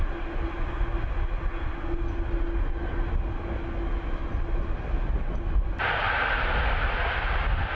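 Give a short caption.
The six turbofan engines of the Antonov An-225 Mriya running at high power on its takeoff run: a steady jet rumble and whine.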